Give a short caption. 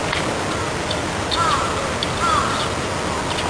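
A few short bird chirps, one after another, over a steady background hiss.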